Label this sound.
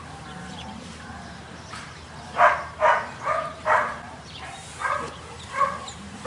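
dog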